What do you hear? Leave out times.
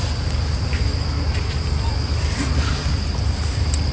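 Insects trilling steadily in one high, unbroken tone over a constant low rumble, with a few faint scattered clicks.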